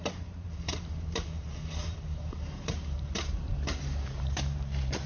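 Machete chopping a young green (jelly) coconut: a string of sharp, irregularly spaced whacks, about seven in all, as the blade cuts into the husk.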